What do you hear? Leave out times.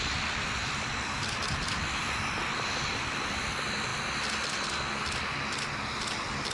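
Steady loud rushing of wind across an outdoor camera microphone, with no clear pitch or rhythm.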